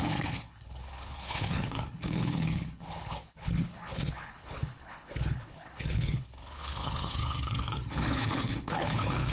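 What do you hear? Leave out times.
Big cat roaring repeatedly.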